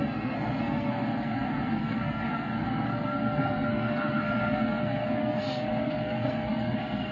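Cabin noise of a Hokuriku Shinkansen Hakutaka train running at speed, heard inside the car: a steady low rumble with a whine that rises slightly in pitch.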